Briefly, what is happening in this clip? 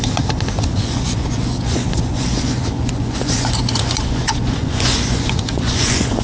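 Close rustling with scattered sharp clicks and ticks as small fishing tackle is handled in the hands.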